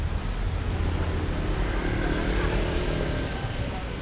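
A motor scooter passing on a wet street, its engine note swelling and fading over a low traffic rumble and the hiss of tyres on wet tarmac.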